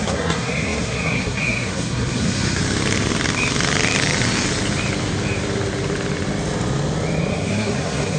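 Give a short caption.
Many motorcycles riding past in a slow column, engines running with occasional revving, and short horn beeps sounding repeatedly in small groups throughout.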